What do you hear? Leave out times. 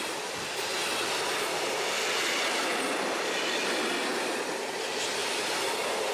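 Long freight train of loaded timber wagons rolling past close by: a steady loud rumble of steel wheels on the rails with a regular clacking as each wheelset passes.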